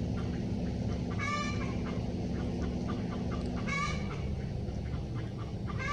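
A chicken giving three short calls, about two seconds apart.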